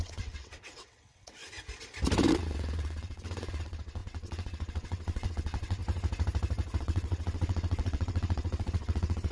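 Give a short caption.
Honda Foreman ATV's single-cylinder four-stroke engine being cranked in two tries.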